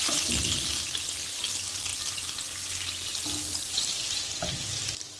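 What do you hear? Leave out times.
A pat of butter sizzling as it melts in hot oil, stirred with a wooden spatula.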